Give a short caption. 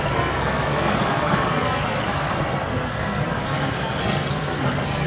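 Steady low rumble of distant city road traffic.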